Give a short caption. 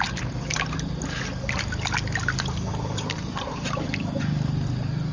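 Hands swishing peeled potatoes in a metal basin of water.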